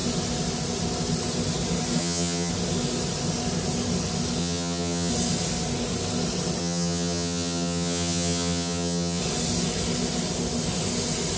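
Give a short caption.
Gravity-fed compressed-air spray gun hissing as red paint is sprayed onto a van's body panels, the hiss swelling with each pass. Underneath is the steady hum of the spray booth's air system.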